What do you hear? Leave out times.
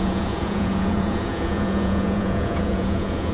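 Cessna Grand Caravan's single turboprop engine and propeller running while the aircraft taxis, heard inside the cabin.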